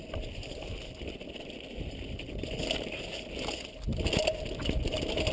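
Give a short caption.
Mountain bike riding down a stony dirt trail: steady rumble of wind on the microphone, with the tyres and the bike's parts rattling and clattering over the bumps.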